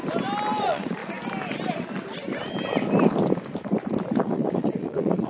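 Football players shouting to each other on the pitch, with the patter of running footsteps on grass. There are loud calls near the start and again about halfway through.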